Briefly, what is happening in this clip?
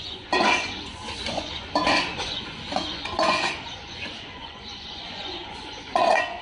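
Stainless steel dog bowls clanking and clinking as they are handled: irregular sharp metal knocks, each with a short ring.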